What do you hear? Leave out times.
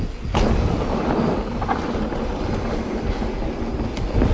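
Wind rushing over the camera microphone while a mountain bike rolls down a dirt trail, with frequent knocks and rattles from the bike over rough ground.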